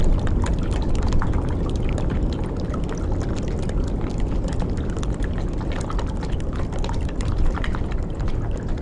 Griūtys, Lithuania, under the bridge
there are a few meters of non frozen water under the bridge
1 March, 15:30